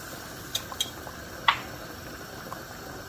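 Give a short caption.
A few light, irregular clicks and taps of kitchen items being handled, over a faint steady hiss.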